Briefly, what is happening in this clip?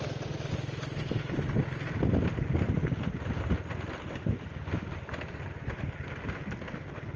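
Motorcycle engine running steadily on the move, heard from the pillion seat.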